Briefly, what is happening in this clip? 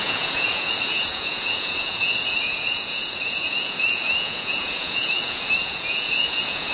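Crickets chirping on a summer night: one chirps in a steady, evenly spaced pulse, and a lower-pitched insect trills more roughly alongside, over a soft background hiss.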